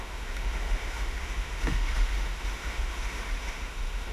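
Fast, shallow river water rushing and rippling around a kayak's hull as it runs a riffle, with one brief sharp sound about two seconds in.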